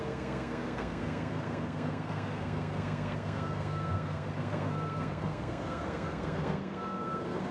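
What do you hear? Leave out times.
Compact track loader's diesel engine running steadily under load while its hydraulic Roto Fork rotating attachment tips a demolition cart and turns it back upright.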